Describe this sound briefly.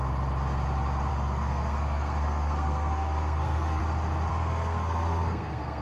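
Gardner 6LXB six-cylinder diesel of a Bristol VRT double-decker bus, heard from inside the bus, pulling loudly at steady revs.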